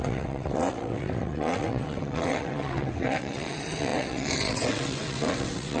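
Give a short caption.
Car engine held at high revs during a burnout, with the tyres spinning and its pitch rising and falling.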